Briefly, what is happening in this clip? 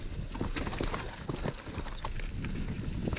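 Wind rushing over an action camera's microphone as a Vitus Mythique 27 VRX mountain bike descends a dirt trail, with tyres rumbling on the ground and the bike knocking and rattling over bumps throughout.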